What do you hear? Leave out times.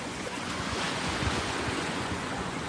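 Ocean surf washing up the beach, with wind buffeting the microphone.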